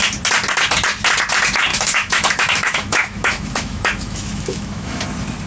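Small audience clapping. The clapping is dense for about three seconds, then thins to a few scattered claps and dies away.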